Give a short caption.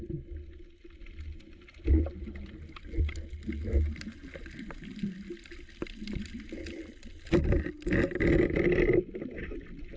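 Muffled underwater sound of water moving around the camera: gurgling and sloshing over a steady low hum, with scattered knocks.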